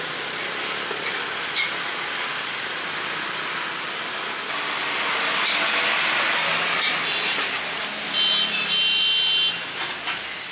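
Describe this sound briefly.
Street-food stall clatter: a ladle and aluminium pots knocking and scraping, over a steady hum of passing traffic.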